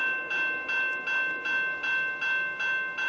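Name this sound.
crossing bell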